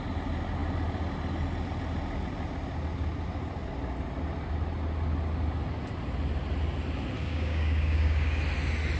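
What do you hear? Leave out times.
Diesel engine of a Mercedes-Benz highway coach running as it pulls away and drives off along the road.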